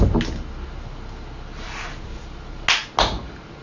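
Two sharp hand claps in quick succession, about a third of a second apart, near the end, after a dull low thump at the start.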